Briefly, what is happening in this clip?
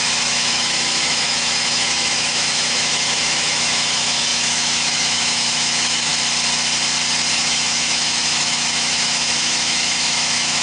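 Sewer hydro-jetter running steadily: a constant machine drone with fixed tones and a high hiss, the engine-driven pump working at pressure while the jet head cuts roots in the sewer main.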